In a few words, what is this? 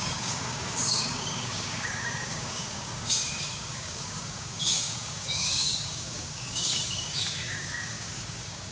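bird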